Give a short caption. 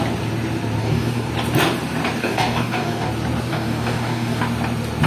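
JCB backhoe loader's diesel engine running steadily under load as its rear bucket digs a trench, with occasional short knocks and scrapes from the bucket in the soil and stones.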